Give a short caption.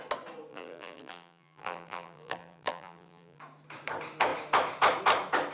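Wood carving.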